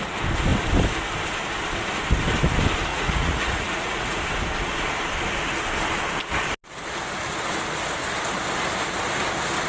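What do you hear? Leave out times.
Heavy rain falling steadily, a dense hiss of drops on standing water, ground and foliage, with a few brief low rumbles.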